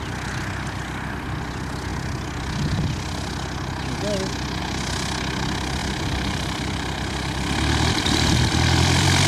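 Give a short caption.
Light tow plane's propeller engine running low.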